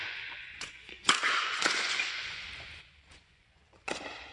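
Pickleball rally: paddles striking a hard plastic pickleball, several sharp pops with a long echo after each in a large indoor court hall. The loudest hits come at the start and about a second in, with softer ones after.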